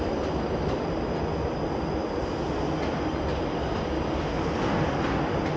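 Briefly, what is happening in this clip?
Prague metro 81-71M train pulling out of the station.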